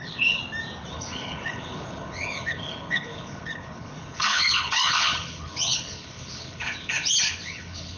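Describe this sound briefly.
Captive parrots calling in their aviary cages.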